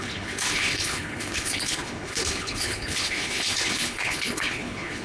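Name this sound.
kitten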